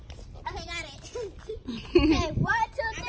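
Children's voices without clear words, with a loud high-pitched cry about two seconds in.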